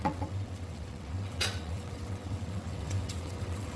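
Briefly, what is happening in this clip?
Chicken curry simmering and sizzling in a stainless steel pan over a steady low hum.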